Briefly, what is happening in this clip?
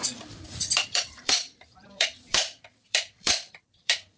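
Hammer striking a punch to set the rivets that hold a new lining onto a truck's drum brake shoe, which sits on a rivet jig.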